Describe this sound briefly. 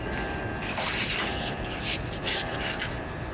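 Sheets of paper being handled and slid across a tabletop: a few short rustles.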